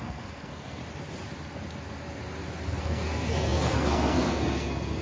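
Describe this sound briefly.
Wind noise on the microphone and the rattle of a bike rolling over a rough dirt track.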